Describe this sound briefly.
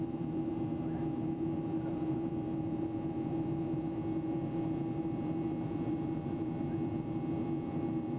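Boeing 737-800 cabin noise heard beside the wing: the CFM56-7B turbofans running at climb power after take-off, a steady drone of a few held tones over a broad rush of airflow.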